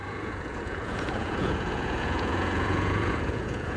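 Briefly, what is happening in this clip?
Motorcycle engine running as the bike rides along a dirt track, with rushing wind noise on the camera microphone.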